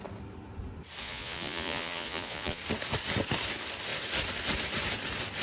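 Thin plastic bag crinkling and rustling as it is shaken to coat chicken pieces in potato starch. It starts about half a second in and stops shortly before the end.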